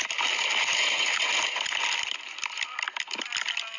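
Cockpit-camera audio of a light aircraft crashing: a loud rushing noise full of sharp cracks and rattles, which thins out a little over halfway through.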